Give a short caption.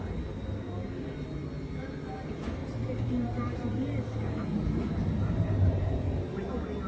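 Steady low rumble of a Spaceship Earth ride vehicle moving slowly along its track through the dark ride, with indistinct voices over it and a couple of sharp clicks.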